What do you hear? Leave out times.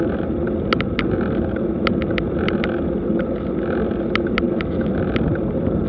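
A bicycle rolling up a paved road: a steady, muffled rumble of tyres and road with some wind on the microphone, broken by frequent irregular sharp clicks.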